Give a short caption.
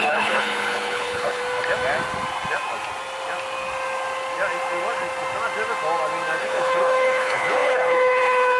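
Electric RC model plane's brushless motor and propeller whining overhead in flight. The pitch holds fairly steady, rising and falling slightly as the throttle changes.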